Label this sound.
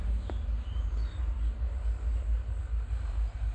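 wind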